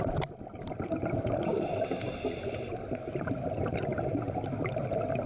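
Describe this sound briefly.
Scuba diver breathing through a regulator, heard muffled through a GoPro's underwater housing.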